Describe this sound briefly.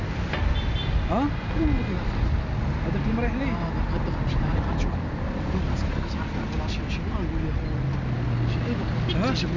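City road traffic: a steady rumble of cars passing, with scattered voices over it.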